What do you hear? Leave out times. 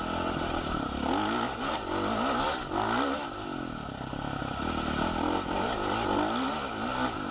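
Husqvarna FC450 dirt bike's single-cylinder four-stroke engine under way, its pitch rising and falling again and again as the throttle is worked on a trail ride. Short clattering knocks from the bike over rough ground come through now and then.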